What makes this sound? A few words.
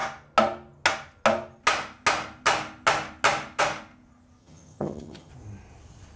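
hammer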